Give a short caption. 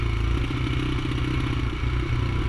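Small engine of the towing vehicle running steadily at low speed.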